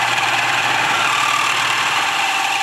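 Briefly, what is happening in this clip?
Milling machine running a homemade spherical form cutter down into a metal block, cutting a cannonball-mold cavity a few thousandths at a time: a steady machine hum with a steady mid and high whine over the noise of the cut.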